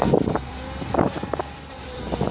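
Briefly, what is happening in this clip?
International DT466E diesel engine of a digger derrick truck running.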